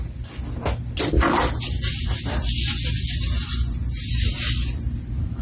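Small clear plastic zip bag being handled and opened, crinkling and rustling softly for about three seconds, with a few light clicks and taps near the start.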